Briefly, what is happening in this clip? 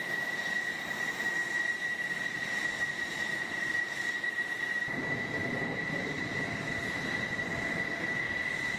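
F-16 fighter jets' turbofan engines running at taxi power: a steady high-pitched whine over a broad rush.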